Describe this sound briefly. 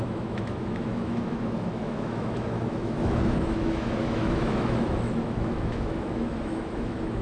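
Scooter riding over a concrete garage floor: a steady rumble of the wheels with a constant low hum underneath.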